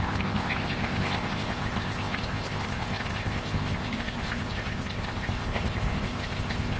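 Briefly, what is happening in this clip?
Water trickling and pouring steadily in a small artificial backyard stream, with a steady low rumble underneath.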